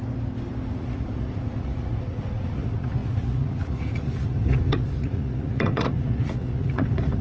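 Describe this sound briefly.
Light clicks and knocks as a new NBS-style master cylinder with a plastic reservoir is handled and set onto the brake booster studs for a dry fit.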